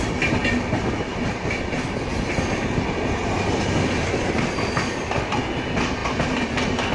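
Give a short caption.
Train running close by at speed.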